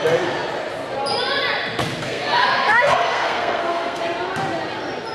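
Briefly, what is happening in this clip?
Volleyball match play in an echoing gymnasium: repeated sharp smacks of the ball being hit, mixed with players and spectators shouting and calling out.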